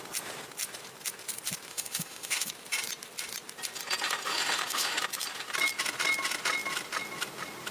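Dry tinder crumbled and rubbed between the hands: a run of crisp crackles and small snaps, thickest in the middle.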